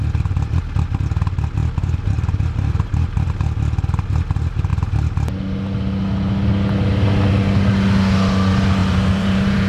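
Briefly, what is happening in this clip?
Arctic Cat Wildcat XX side-by-side's three-cylinder engine running at the tailpipe through the stock exhaust.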